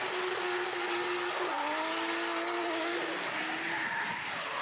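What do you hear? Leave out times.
Drift cars at full throttle, engines revving up and down hard through the corners, with tyre squeal and skidding.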